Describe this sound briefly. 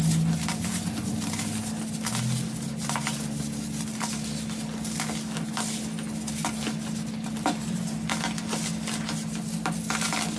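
Hands crushing and crumbling moulded blocks of dry baking soda.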